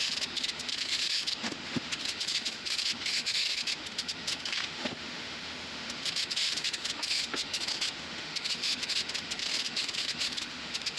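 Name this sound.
spray can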